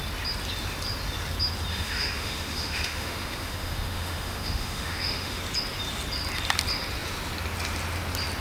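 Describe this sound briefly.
Two cats eating dry food from a plastic tub, with faint crunches and clicks, over a steady low outdoor rumble.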